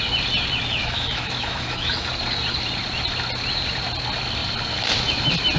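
Small birds chirping and trilling throughout. About four and a half seconds in comes a sharp knock, then a few soft low thumps as a heron takes off from inside the pond fence.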